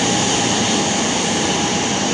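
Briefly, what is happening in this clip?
Boeing 737-800's CFM56-7B turbofan jet engines running at taxi idle.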